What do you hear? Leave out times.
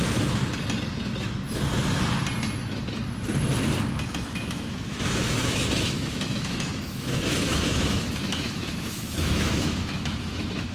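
Double-stack intermodal freight cars rolling past close by.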